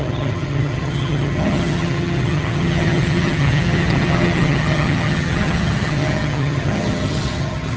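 A motor vehicle's engine running, growing louder to a peak about halfway through and then fading, as if passing by or moving about close at hand.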